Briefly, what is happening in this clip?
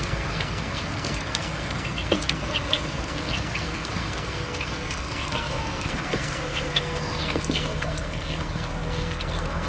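Muscovy ducklings peeping.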